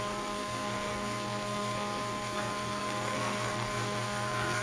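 Steady electrical mains hum with a constant hiss, several fixed tones held unchanged.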